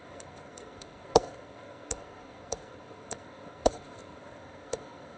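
Irregular, sharp clicks at a computer while a stalled lecture-presentation pen is being coaxed back to work: about seven distinct clicks, roughly half a second to a second apart, over quiet room tone.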